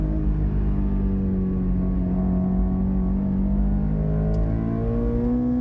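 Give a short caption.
Honda S2000's naturally aspirated four-cylinder engine heard from inside the cabin, pulling hard on track.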